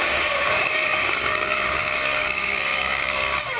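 McLaren Formula One car's engine running loud at high revs, with the pitch dropping and then rising again near the end as the revs come off and pick up.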